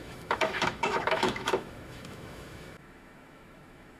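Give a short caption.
Handset of a Cobra 75 All Road CB radio being handled and hung on its dash mount clip.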